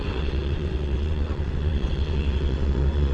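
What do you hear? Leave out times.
EXO commuter train moving off at a distance: a steady low rumble and engine drone.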